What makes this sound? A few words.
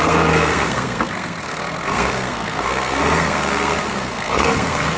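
off-road vehicle engine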